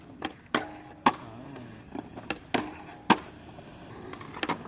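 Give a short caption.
Skateboards at a skatepark: a string of sharp wooden clacks from boards popping, landing and slapping down, over the rumble of wheels rolling on concrete.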